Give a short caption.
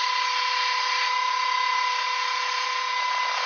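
Stick-welding arc on carbon steel pipe, burning continuously with a dense crackle and hiss, under a steady high whine.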